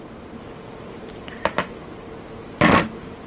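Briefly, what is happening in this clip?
Small metal clicks from chain nose pliers handling a jump ring as it is worked open.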